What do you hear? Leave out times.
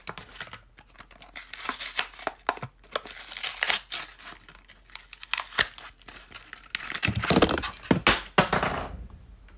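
A Hot Wheels blister card being torn open by hand: the cardboard backing rips and peels away from the plastic blister in a run of irregular tears and crackles.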